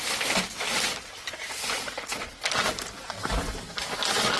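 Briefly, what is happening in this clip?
Irregular rustling and crinkling with scattered light knocks and clicks.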